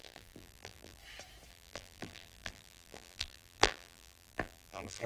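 Hard-soled footsteps on wooden stairs, a quick, uneven run of sharp steps with the loudest about three and a half seconds in.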